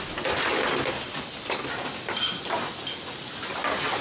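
Kitchen clatter: a short noisy scrape or rush about half a second in, then scattered knocks and clicks of pans and utensils, with a sharp knock near the end.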